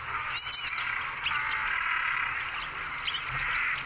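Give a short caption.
White-faced whistling ducks calling.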